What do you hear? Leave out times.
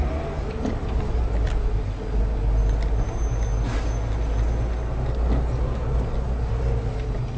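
Car driving, heard from inside the cabin through a dashcam microphone: a steady low road-and-engine rumble with a few light clicks and rattles.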